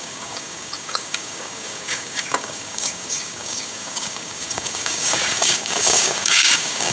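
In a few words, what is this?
chewing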